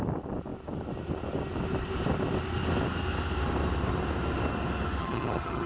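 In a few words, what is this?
freight train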